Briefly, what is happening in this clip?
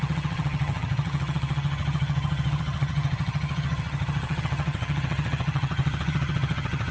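Husqvarna Vitpilen's single-cylinder engine idling steadily at the exhaust, freshly started.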